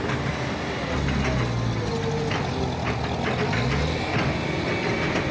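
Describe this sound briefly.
Diesel engine of a single-drum vibratory road roller running steadily under load.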